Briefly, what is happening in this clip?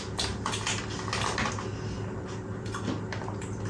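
Crunching potato crisps in the mouth.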